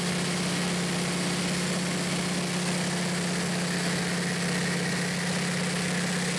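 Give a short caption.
De Havilland Beaver floatplane's engine and propeller droning steadily in flight, heard from inside the cabin.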